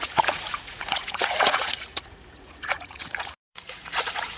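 Bare feet sloshing and squelching through wet mud and shallow muddy water, with irregular splashes, briefly cut off about three and a half seconds in.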